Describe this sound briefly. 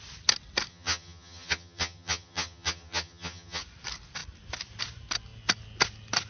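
Machete blade chopping rapidly into grass turf and soil, clearing a patch down to bare earth.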